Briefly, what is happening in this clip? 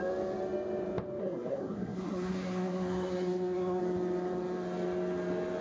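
Motorboat engine droning steadily, its tones shifting in pitch as it runs on the water.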